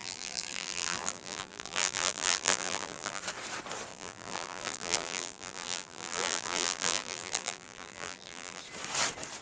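Hands mixing and kneading flour dough in a clay bowl: faint, irregular rustling and scraping strokes.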